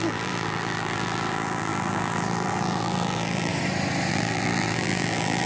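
An engine running steadily, a continuous even drone.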